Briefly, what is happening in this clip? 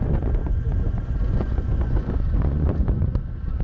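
Aeros 2 microlight aircraft's engine and propeller running steadily in flight.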